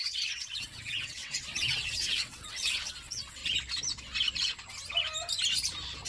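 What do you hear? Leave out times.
A flock of zebra finches chirping, with many short calls overlapping in a steady, unbroken chatter.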